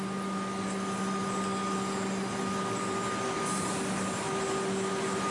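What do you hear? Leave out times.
Comeng electric suburban train running into a station platform and stopping.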